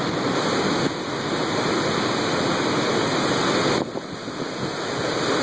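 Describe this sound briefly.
Wind blowing across the microphone.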